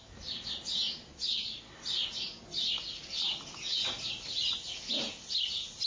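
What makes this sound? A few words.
tyre valve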